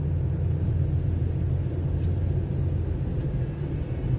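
Car driving along a road, heard from inside the cabin: a steady low rumble of engine and road noise.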